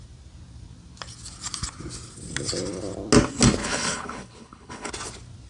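Unboxing items being handled and laid out on a desk: a stretch of paper and card rustling, two sharp knocks about halfway through as things are set down on the tabletop, and another knock at the very end.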